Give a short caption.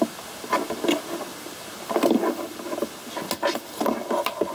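Cables and small objects being pulled and handled among equipment on a shelf: irregular rustling and light knocks.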